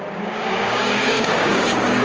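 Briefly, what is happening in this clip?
Racing cars at full throttle, one after another, the first a white Lamborghini. Each engine note climbs steadily in pitch and drops sharply at every upshift, many times over.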